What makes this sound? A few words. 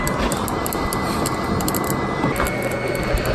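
camp stove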